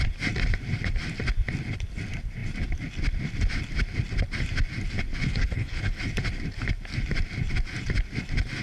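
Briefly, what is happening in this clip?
Running footsteps on a trail thickly covered in dry fallen leaves.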